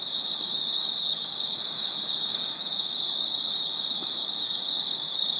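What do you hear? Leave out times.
A steady, high-pitched drone of night-singing insects, unbroken throughout.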